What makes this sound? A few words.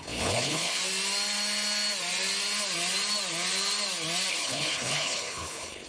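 chainsaw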